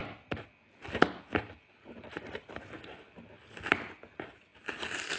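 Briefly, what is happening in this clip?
Cardboard shipping box being torn open by hand: irregular cracks, scrapes and rips of cardboard and packing tape.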